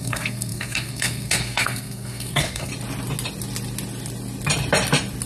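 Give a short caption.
Cooked rice and vegetables being stir-fried in oil in a nonstick pan.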